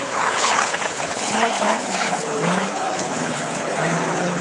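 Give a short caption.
A pack of street stock race sedans running hard around a dirt speedway oval, several engines overlapping, their notes rising and falling as the cars accelerate and lift off.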